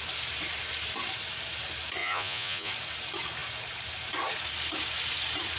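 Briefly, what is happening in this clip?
Raw shrimp frying in hot margarine and garlic in a metal wok.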